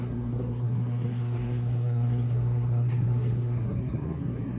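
Steady low electric hum of running aquarium equipment, such as the air pump and canister filter, with a faint hiss of bubbling water and a light tick about three seconds in.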